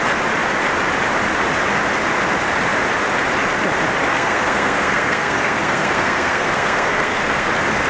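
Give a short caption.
A steady, unbroken rush of water at an even level throughout.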